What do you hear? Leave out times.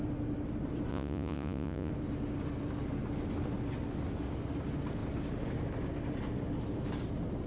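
Heavy equipment engine running steadily at an even speed, with a strong constant hum and a few faint knocks and clatters.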